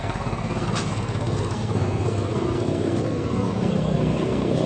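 Street traffic: a vehicle engine runs steadily and grows louder toward the end as it comes closer.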